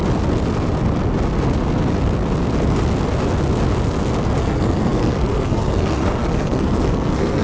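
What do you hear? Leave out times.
Steady, loud wind and road rush from a motorcycle being ridden at speed, even throughout with no changes.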